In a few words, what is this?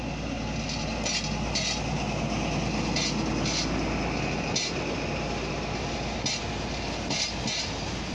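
freight train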